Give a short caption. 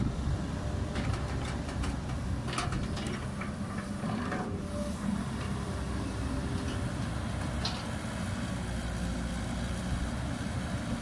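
Caterpillar 312B hydraulic excavator's diesel engine running steadily under load while it digs and swings soil into a dump truck.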